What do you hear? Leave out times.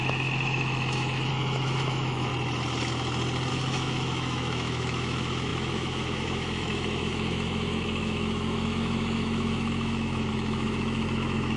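Deutz-Fahr Agrolux 50 4WD tractor's diesel engine running steadily while it works through deep mud.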